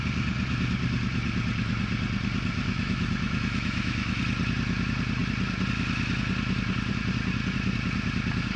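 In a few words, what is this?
motorcycle engine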